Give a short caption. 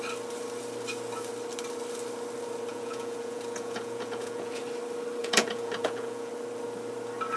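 Shallot and garlic frying in butter in a sauté pan, with occasional sharp clicks of a spatula against the pan. After chopped tomatoes and chickpeas go in.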